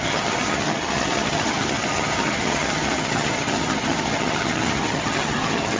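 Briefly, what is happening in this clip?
Hydraulic breaker on an Akerman EC420 excavator hammering concrete: a fast, steady clatter of blows over the continuous running of a rock crusher and diesel machinery.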